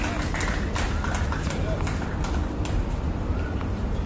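Outdoor ambience at a tennis court: faint distant voices over a steady low rumble, with scattered short sharp clicks at irregular intervals.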